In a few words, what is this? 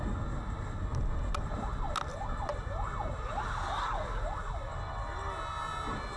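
siren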